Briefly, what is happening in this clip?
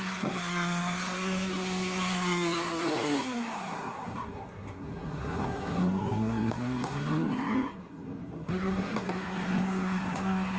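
A drifting car's engine held at high revs, its pitch dipping and climbing back several times, with tyres screeching continuously.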